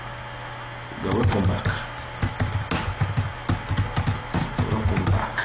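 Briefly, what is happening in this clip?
Typing on a computer keyboard.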